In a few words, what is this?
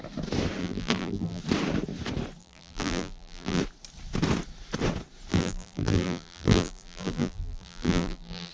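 footsteps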